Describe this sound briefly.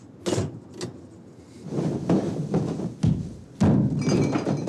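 A rapid series of crashes and bangs, with glass breaking: objects being smashed and thrown about a room.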